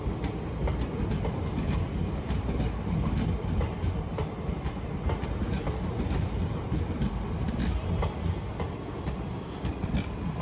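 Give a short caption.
Indian Railways express passenger coaches passing at speed: a steady rumble of wheels on rail, broken by sharp clacks as the wheelsets cross rail joints.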